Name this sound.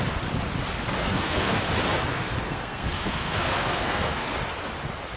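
wind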